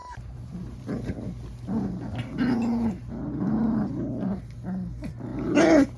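A litter of young puppies play-growling and yipping as they wrestle together, with a louder, higher yip about five and a half seconds in. A steady low hum runs underneath.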